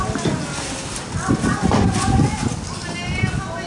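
Background voices of several people talking, with irregular clacks and knocks in between.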